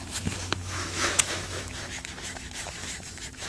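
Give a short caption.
Pencil and paper rubbing and scratching close to the microphone.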